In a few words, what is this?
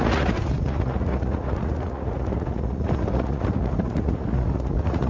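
wind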